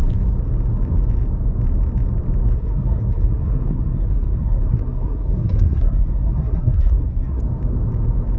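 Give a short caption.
Steady road noise inside a moving car's cabin: a low rumble of engine and tyres on the road while driving at city speed.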